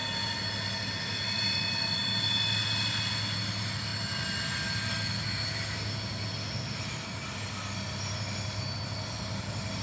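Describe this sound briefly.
Freight train led by TasRail TR class diesel-electric locomotives passing with its container wagons. A steady low engine hum runs under high-pitched wheel squeal of several shifting tones.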